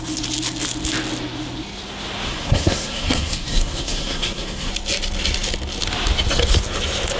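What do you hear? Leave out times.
Hands fitting fabric padding onto a welding helmet's plastic headband.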